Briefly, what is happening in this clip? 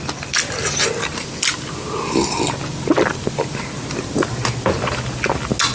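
Close-up chewing and crunching of crispy fried pork.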